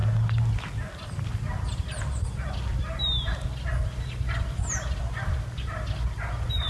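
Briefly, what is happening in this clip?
Birds calling.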